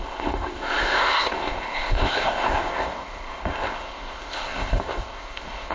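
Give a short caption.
Wind rushing over the microphone of a motorcycle on the move.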